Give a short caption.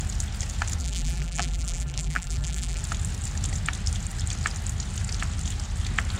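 Water dripping from icicles on a frozen rock seep.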